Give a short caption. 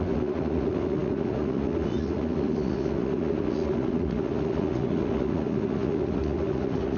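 Cabin noise of a DHC-8 Q400 taxiing: its Pratt & Whitney PW150A turboprop engines and propellers running steadily at low power, heard as a constant hum with several held tones.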